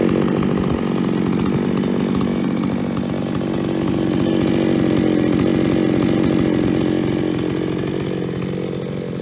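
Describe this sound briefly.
Solo 644 two-stroke chainsaw running at idle, with the metallic clatter of piston slap from a piston worn to 0.12 mm clearance in its cylinder.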